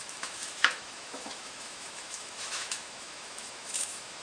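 Floral tape being pulled off its roll and handled: faint rustling with a few light clicks, the sharpest about a second in.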